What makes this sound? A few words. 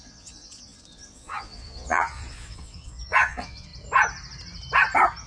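bird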